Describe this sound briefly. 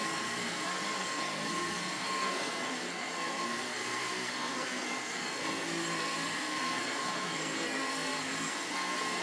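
Dyson V6 Absolute cordless stick vacuum running continuously with its motorised floor head on carpet: a steady rush of air with a high motor whine over it.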